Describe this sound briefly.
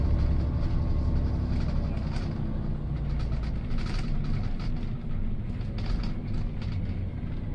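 A heavy vehicle's engine rumbling, likely a bus, amid street traffic noise.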